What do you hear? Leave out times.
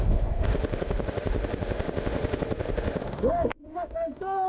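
Electric gel blaster firing on full auto.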